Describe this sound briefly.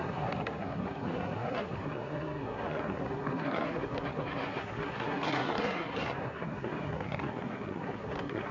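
Wind rushing and buffeting over the microphone of a phone carried on a moving motorcycle, loud and gusting, with the motorcycle's running engine underneath.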